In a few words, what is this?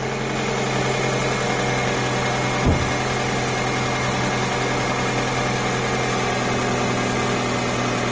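car engine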